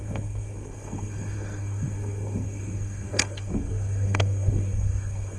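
Steady low hum with wind and water noise around a small fishing boat on choppy water, broken by a few sharp clicks about three and four seconds in.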